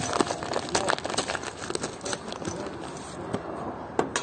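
Scattered light clicks, taps and rustling as hands handle a steel roof rack and its bolt-on shackle fittings.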